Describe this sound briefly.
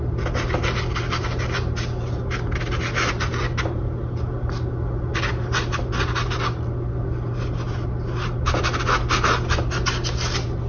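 Paintbrush scrubbing acrylic paint onto canvas and working it on a palette.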